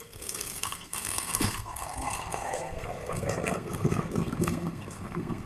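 Soapy liquid pouring in a thin stream into the neck of a bottle, splashing and gurgling as it fills; the stream tails off toward the end.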